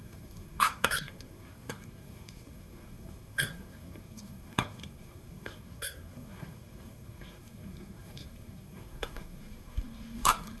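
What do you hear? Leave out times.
Squeaker in a plush football dog toy squeaking again and again as dogs bite and chew it.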